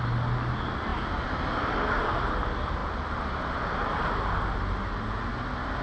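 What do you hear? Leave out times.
City road traffic: several cars pass close by one after another, each a swell of engine and tyre noise over a steady traffic background.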